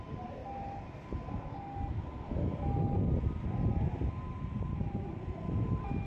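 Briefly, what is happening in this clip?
Wind buffeting the microphone in gusts. Behind it, a two-note tone alternates between a higher and a lower pitch in short, uneven steps.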